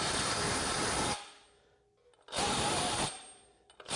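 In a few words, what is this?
impact wrench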